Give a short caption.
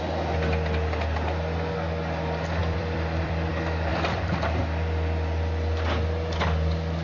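Bobcat S300 skid steer's diesel engine running steadily at working speed, with a steady whine over the hum, while it powers a hydraulic grapple saw.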